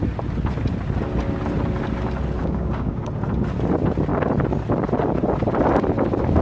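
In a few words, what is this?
wind noise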